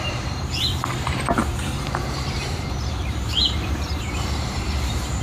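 Three light clicks of stone grinding stones (manos) knocking together as they are handled, the loudest about a second in, over a steady low wind rumble on the microphone. Two faint bird chirps sound briefly.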